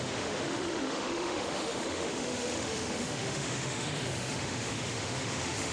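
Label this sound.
freight train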